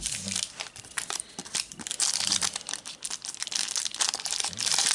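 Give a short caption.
The foil wrapper of a Panini Adrenalyn XL trading card packet is torn open and crinkled by hand.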